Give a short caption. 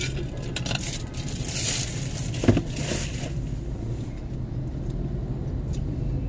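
Steady low hum inside a car's cabin with the engine idling at a standstill in traffic. Scattered short clinks and scrapes come through it.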